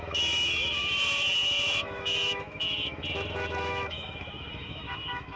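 Car horns honking in long held blasts over the low sound of idling and slow-moving engines, as in celebratory street honking. The honking drops away about three and a half seconds in.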